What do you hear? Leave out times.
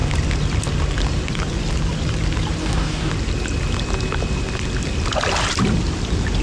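Rain falling, many scattered small drop ticks over a steady low rumble of water.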